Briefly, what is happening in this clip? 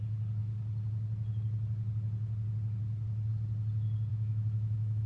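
A steady low motor drone with a fast, even pulsing, holding unchanged throughout.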